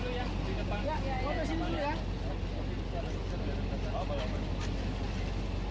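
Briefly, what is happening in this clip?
An engine running steadily at idle, an even low hum, with people talking over it.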